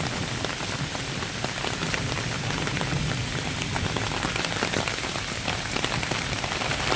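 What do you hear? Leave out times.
A heavy summer shower falling on leaves, grass and a wet paved path: a steady hiss of rain that swells and eases a few times.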